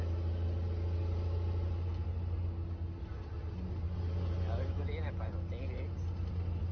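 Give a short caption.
Steady low engine drone heard from inside a moving truck's cab on the highway, holding an even pitch throughout.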